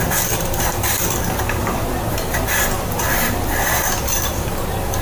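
Pumpkin being sliced on an upright floor-mounted kitchen blade (bonti): a run of faint, crisp cutting strokes at irregular spacing.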